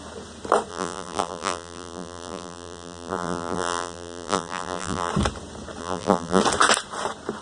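Fluffy slime being stretched and kneaded by hand: scattered sticky clicks and pops, with a soft rustle as it is pulled up, growing into denser crackling near the end.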